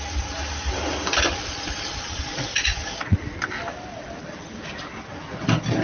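Oil sizzling in a frying pan as a grated-potato fritter is lifted out, with two sharp clicks of the utensil against the pan; the sizzle cuts off suddenly about halfway through. A single light knock comes near the end.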